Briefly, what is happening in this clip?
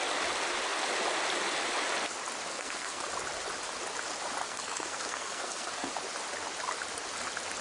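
Mountain valley stream rushing steadily over rocks.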